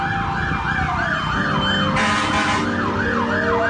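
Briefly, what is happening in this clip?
Emergency vehicle sirens.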